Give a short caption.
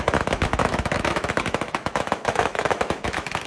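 A long string of firecrackers going off.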